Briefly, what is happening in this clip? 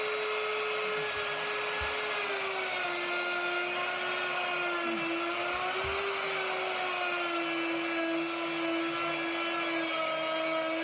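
Handheld electric trim router running continuously with a high motor whine.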